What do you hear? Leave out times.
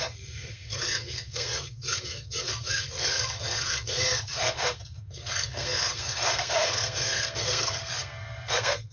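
Standard RC servos (an Airtronics 94102 and a Tower Hobbies TS-53, with a Futaba S3010 high-torque servo) whirring through repeated moves, short runs of motor-and-gear whine broken by brief stops. They run on a 1S 3.7 V LiPo and the moves show no sign of weakening.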